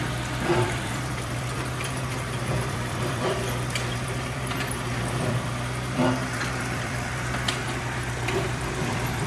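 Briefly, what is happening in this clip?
Kubota U55-4 mini excavator's diesel engine running steadily, with occasional short knocks and clanks.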